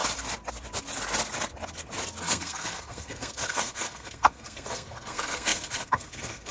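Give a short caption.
A long run of quick, irregular clicks and taps.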